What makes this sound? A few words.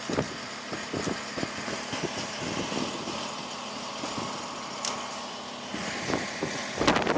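wind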